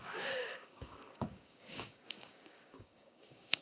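Soft rustling, then a few light taps and scuffs as a person gets down onto hands and knees on a dance floor. A single sharp click near the end is the loudest sound.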